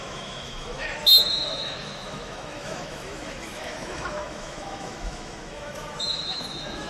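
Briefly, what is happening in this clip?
Referee whistles in a busy wrestling hall.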